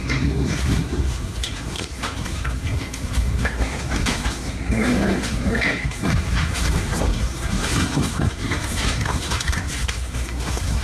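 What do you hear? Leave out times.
Puppies playing, with scattered short dog sounds and scuffling over a steady low hum.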